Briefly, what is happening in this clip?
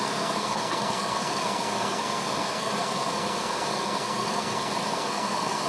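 Steady whirring of a fan running without change, with a constant hum under a broad rush of air.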